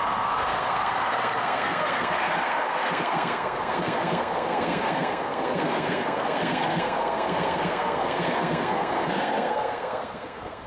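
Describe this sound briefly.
Passenger train passing at speed close by, its coach wheels clattering rhythmically over the rail joints.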